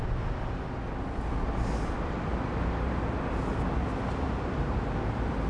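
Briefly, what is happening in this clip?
Steady low outdoor rumble of wind on the microphone mixed with city traffic noise.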